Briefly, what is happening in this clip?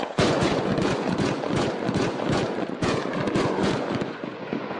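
A multi-shot firework cake, knocked onto its side, firing its shells one after another.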